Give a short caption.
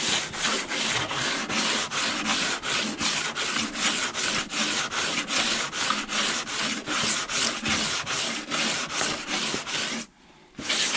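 Sandpaper being worked by hand over a car's steel fender: quick, even back-and-forth rasping strokes, the rubbing down of bodywork during rust repair.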